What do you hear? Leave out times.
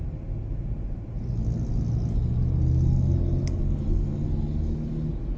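Mazda 3 car driving: a steady low rumble of engine and road noise.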